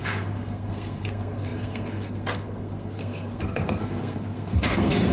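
Kitchen handling sounds of dishes and utensils: faint small clicks, then a loud burst of clatter lasting just over a second near the end.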